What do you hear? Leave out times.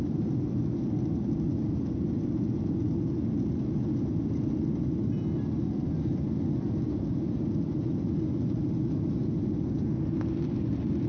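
Jet airliner cabin noise heard from a window seat: a steady, loud, deep drone of the engines and airflow during the climb after takeoff.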